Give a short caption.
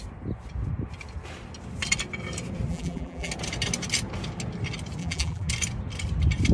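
Metal clinks and rattles of a clamp being fitted over a front brake caliper, setting it up to press the caliper piston back.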